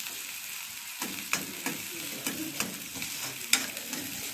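Chopped onions sizzling in hot oil in a metal kadai, stirred with a steel spoon that scrapes and clicks against the pan several times, the sharpest click a little before the end.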